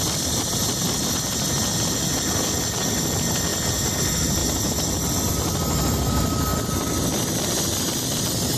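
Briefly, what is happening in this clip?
Helicopter in cruising flight heard from on board: steady engine and rotor noise with a thin, steady high whine above it.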